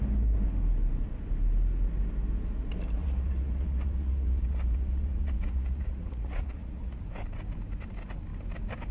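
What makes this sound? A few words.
sparkler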